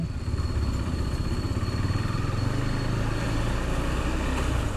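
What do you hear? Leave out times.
KTM 390's single-cylinder engine running steadily while the motorcycle is ridden, a continuous low rumble mixed with road and wind noise.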